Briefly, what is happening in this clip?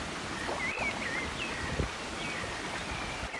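Rushing whitewater of a mountain creek pouring over boulders.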